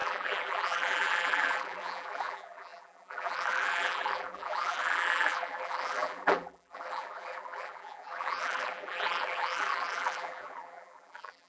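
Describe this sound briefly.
Electric RC drift car's motor whining up and down in pitch in repeated bursts as the throttle is opened and released, with the tyres scrubbing across carpet, in three runs.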